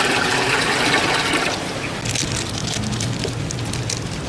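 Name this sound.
water pouring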